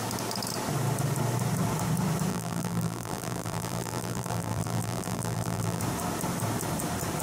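The balance-wheel escapement of a 1960s Ruhla electric clock movement ticking faintly and evenly, about five ticks a second: the mechanism is running.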